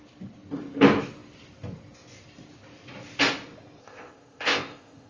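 Three short knocks from a painted cedar strip being pressed and shifted against the van's bare metal floor as it is set into construction adhesive.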